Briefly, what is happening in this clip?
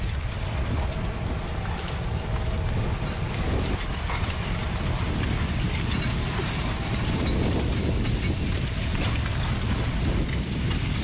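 John Deere 6215R tractor's 6.8-litre six-cylinder diesel engine running steadily while pulling a six-furrow reversible plough, with wind buffeting the microphone.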